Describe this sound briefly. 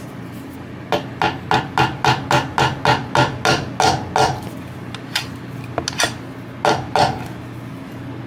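Screwdriver driving the pickguard screws into an electric guitar body.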